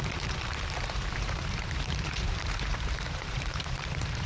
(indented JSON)
{
  "title": "Rain, trains, clangy bells, autumn robin, ravens, stream from the Schöneberger Südgelände nature reserve, Berlin, Germany - Rain on crackly autumn leaves and passing trains",
  "date": "2021-11-27 17:22:00",
  "description": "Schöneberger Südgelände is located on the former Tempelhof railway yard. Since it's closure nature has reclaimed the area. Rusty tracks still run through it and preserved trains and rail infrastructure are part of the now wooded landscape. Because of its industrial past it has a totally unique ecology unlike anywhere else in Berlin (300 moss species are found there). It lies between today's SBahn and the current main line south from the city, so trains at full power, or slowly passing by, are dominant events in the soundscape. These recordings are taken from a 24hr stream set up in late November. This one is at night during light rain. The microphones are hidden under fallen leaves onto which the rain drops. it is windless.",
  "latitude": "52.46",
  "longitude": "13.36",
  "altitude": "45",
  "timezone": "Europe/Berlin"
}